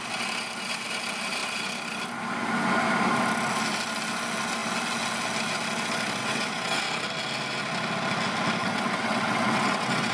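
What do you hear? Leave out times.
Wood lathe running while a hand-held twist drill bit bores into the centre of the spinning wooden vase, a continuous scraping cut over a steady machine hum.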